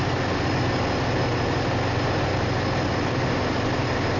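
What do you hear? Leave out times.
Loud, steady drone of ship engine-room machinery.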